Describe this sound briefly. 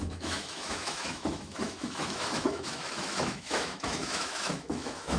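Plastic food packets and cardboard boxes rustling and knocking as they are handled and set down on a floor, in a run of uneven crinkles and light bumps.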